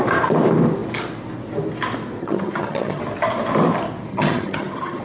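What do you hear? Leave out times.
Cardboard board-game boards and box being handled and set down on a wooden floor.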